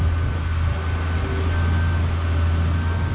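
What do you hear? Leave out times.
Caterpillar 345B hydraulic excavator running steadily, a strong low diesel hum with hydraulic whine while the stick and bucket are moved. A few sharp clunks come from the working machine.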